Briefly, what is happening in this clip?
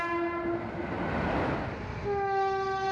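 Indian Railways locomotive air horns: a run of separate long horn blasts from different diesel and electric locomotives, each a chord of steady tones. Between them comes the rumble and clickety-clack of a passing train. Two of the horns slide down in pitch near their ends.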